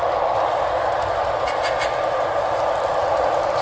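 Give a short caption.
Sound-equipped HO-scale Atlas GE U28CG model diesel locomotives playing recorded diesel engine sound from Soundtraxx Tsunami2 decoders through small onboard Scale Sound Systems speakers, so the sound sits in the midrange with little low bass.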